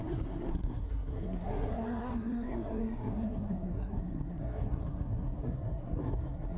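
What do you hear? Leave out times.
A 2006 Suzuki GSX-R1000's inline-four engine running at a cruise, its pitch climbing slowly.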